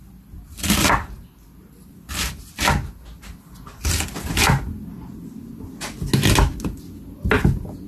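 Chef's knife chopping a bundle of blanched sweet potato stems on a wooden cutting board: several irregularly spaced cuts, each ending in a knock of the blade on the board.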